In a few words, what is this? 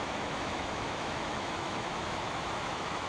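car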